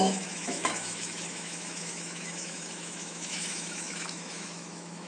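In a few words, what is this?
frying food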